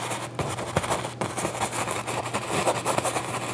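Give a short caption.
Paintbrush bristles scrubbing and swirling oil paint into a canvas: a soft, uneven scratchy rubbing with a few light ticks, over a steady low hum.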